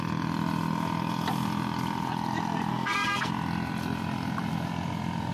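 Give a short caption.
A steady low engine hum throughout.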